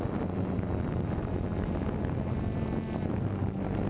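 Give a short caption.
Multirotor drone's electric motors and propellers running with a steady, loud whine, picked up by the drone's own camera microphone.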